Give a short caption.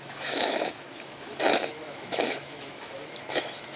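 Slurping of hot spicy instant noodles from a cup.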